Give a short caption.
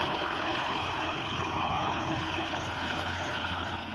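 Belarus 510 tractor's diesel engine running steadily as it pulls a land leveller across ploughed soil.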